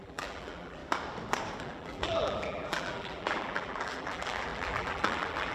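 A few sharp, separate hand claps, then light applause from a small crowd that builds toward the end, with voices calling over it.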